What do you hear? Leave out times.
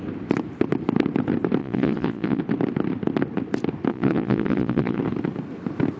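Fireworks display: shells and ground effects bursting in rapid succession, a dense run of pops and crackles over a continuous low rumble.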